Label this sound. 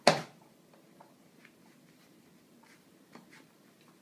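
clicks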